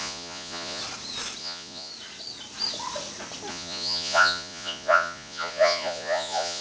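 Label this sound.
dog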